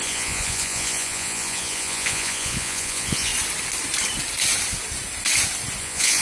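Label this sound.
blade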